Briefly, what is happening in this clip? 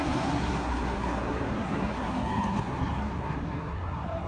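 Road traffic: a car driving past, a steady rumble and tyre hiss that slowly fades.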